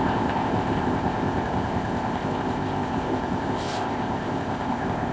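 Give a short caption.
Darjeeling Himalayan Railway toy train's diesel locomotive running steadily as it hauls its coaches past.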